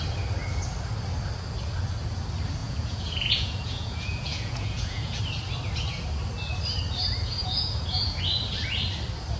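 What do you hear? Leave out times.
Birds chirping.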